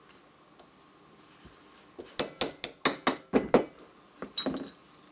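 A quick run of about eight sharp metallic clicks and clinks, starting about two seconds in and lasting a couple of seconds: small steel pistol parts knocking together as the M&P 10mm's factory trigger and trigger bar are worked out of the frame.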